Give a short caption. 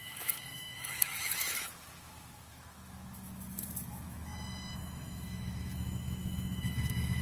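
Axial SCX24 Jeep Wrangler RC crawler's small electric motor and gear drivetrain whining as it crawls over a log.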